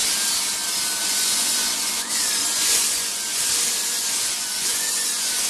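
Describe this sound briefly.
Wood turning on a wood lathe with a tool rubbing against the spinning piece: a steady scraping hiss with a thin whine that wavers up and down. It breaks off briefly a few times.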